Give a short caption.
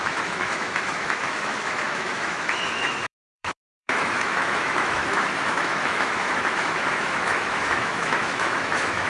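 Large hall audience applauding steadily at length.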